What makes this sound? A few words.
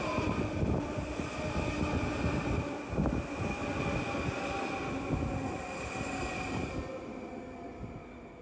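train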